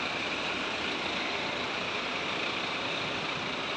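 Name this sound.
fire truck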